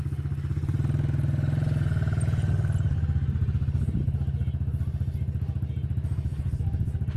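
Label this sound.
dirt bike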